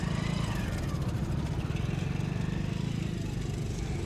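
Road traffic on a highway: a steady low engine rumble from vehicles close by, with a higher whine that drops in pitch about a second in.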